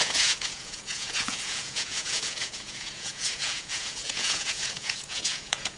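Fabric rustling as a waterproof touchscreen glove is pulled onto a hand: a run of short scratchy rustles, with a sharper one near the end.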